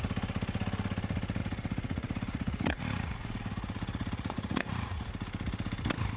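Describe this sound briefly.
Dirt bike engine running.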